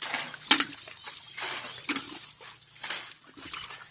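Shallow muddy water splashing and sloshing in several short, irregular bursts, the loudest about a second in.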